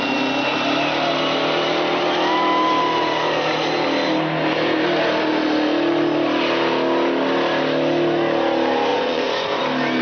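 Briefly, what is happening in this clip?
Stripped-down truck doing a burnout: its engine is held at high revs while the rear tyres spin, a loud, steady noise with the engine pitch wavering up and down. Voices are heard over it.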